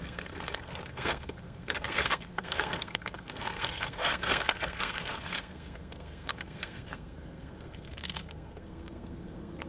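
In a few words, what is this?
food packaging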